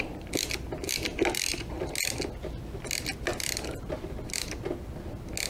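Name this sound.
ratchet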